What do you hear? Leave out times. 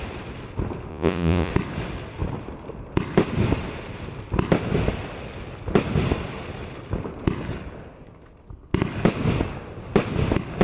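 A 25-shot consumer fireworks cake firing.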